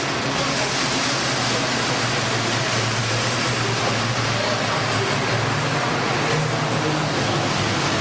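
A pack of race trucks' turbodiesel engines running hard at racing speed: a loud, steady rush of noise over a low engine drone.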